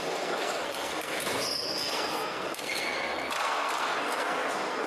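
Badminton rally in a large sports hall: sharp racket hits on the shuttlecock and a few short high squeaks, over the hall's steady background noise.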